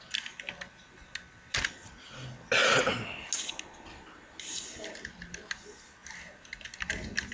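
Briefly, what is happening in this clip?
Computer keyboard typing in short runs of key clicks.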